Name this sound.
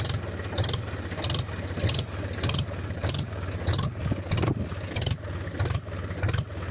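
tractor engine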